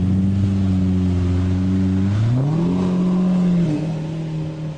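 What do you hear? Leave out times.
Lamborghini Murciélago roadster's V12 engine pulling away: the engine note drops and holds.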